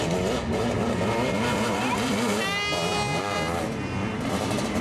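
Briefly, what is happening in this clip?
Sidecar motocross outfits racing, their engines revving up and down in pitch as they accelerate and pass, with several machines heard at once.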